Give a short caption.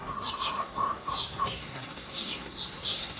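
Chickens feeding and calling.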